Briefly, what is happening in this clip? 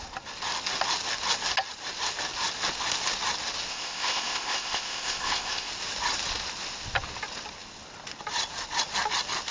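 Hand pruning saw cutting through an oak limb in repeated back-and-forth strokes.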